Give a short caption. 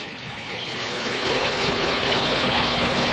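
Skip loader lorry's diesel engine running steadily.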